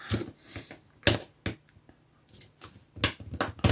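Sharp clicks and taps of a thin metal pry tool against the plastic case of a 32-LED sound-controlled lamp as the blade is worked into the seam to pop it open. A few single clicks come first, then a quick run of them near the end.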